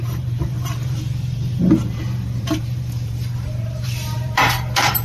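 Kitchen utensils knocking against a bowl as ingredients go into mashed vegetables: a few soft clicks, then two sharp knocks about half a second apart near the end, over a faint steady low hum.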